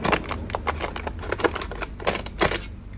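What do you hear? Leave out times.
Plastic spatula scraping and tapping on parchment paper in a metal tray while lifting fried battered apple slices.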